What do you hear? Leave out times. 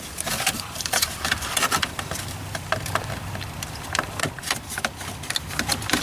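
Irregular light clicks and rattles of hard plastic as the top cover of a steering column shroud is wiggled and pulled loose by hand.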